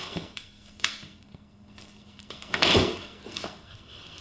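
A greased suspension bushing being pushed by hand into a leaf spring eye: a few short squishing, scraping handling noises, the loudest about three seconds in, as the grease-packed bushing seats and seals.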